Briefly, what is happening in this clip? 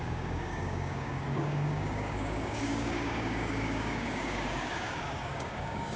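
Diesel city buses running in street traffic, their engines holding a steady low note.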